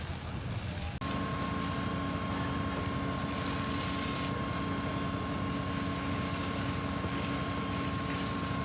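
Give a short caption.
Fire engine's engine and water pump running steadily, a constant hum with a high whine, over the hiss of hose water spray.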